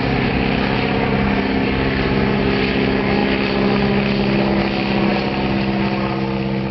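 1929 New Standard D-25A biplane's radial engine and propeller droning steadily overhead. The sound fades out near the end.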